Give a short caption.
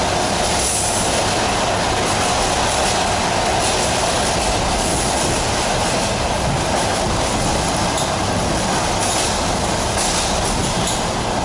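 ED4MK electric multiple unit running between stations, heard from inside the passenger car: steady wheel-on-rail running noise with a few faint clicks.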